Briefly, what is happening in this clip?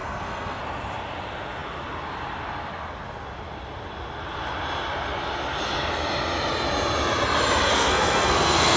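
Boeing 737 MAX 8 with CFM LEAP-1B turbofans passing low overhead.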